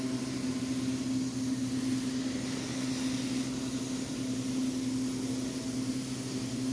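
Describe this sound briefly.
Zipper SS Super Spinner rotary extraction wand working over carpet on a truckmount carpet-cleaning system: a steady machine hum of constant pitch under a continuous rush of vacuum suction, with no let-up.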